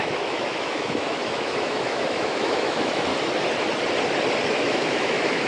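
Mountain stream rushing over rocks: a steady, even rush of water.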